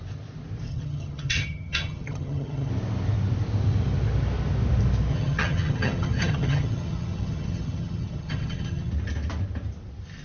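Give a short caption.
Metal clinks and handling noise from fitting a welded double chainring crankset onto a bicycle's bottom bracket.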